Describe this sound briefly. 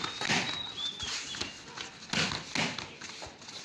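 Taekwondo kicks striking a padded kick target: a series of sharp slaps at irregular intervals, some in quick pairs, with bare feet landing on foam mats.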